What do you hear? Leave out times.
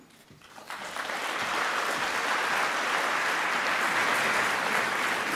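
Audience applauding.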